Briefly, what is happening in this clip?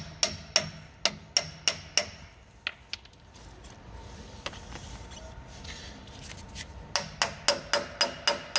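Hammer blows on a brass punch, driving out a load wheel axle.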